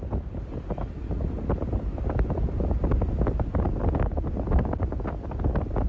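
Wind buffeting the microphone in uneven gusts, a dense rumbling crackle.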